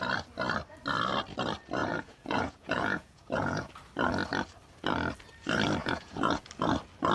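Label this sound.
pig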